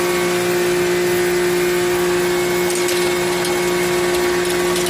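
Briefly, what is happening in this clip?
Plantain-chip production-line machinery running with a steady, loud motor hum, with a few light clicks over it.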